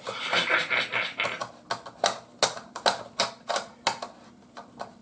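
Fitting a fiberboard back panel to a small wood radio with small screws and a screwdriver: a run of sharp clicks, about two or three a second, with a scratchy scraping stretch early on.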